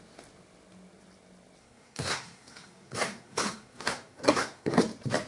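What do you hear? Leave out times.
Steel filling blade scraping and chopping undercoat plaster and water together on a filling board, mixing it by hand.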